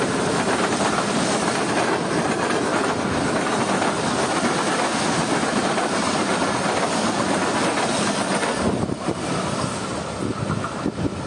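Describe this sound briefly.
Awam Express passenger train passing at speed.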